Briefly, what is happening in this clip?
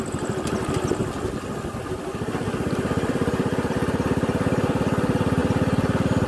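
Motorcycle running along a road at riding speed.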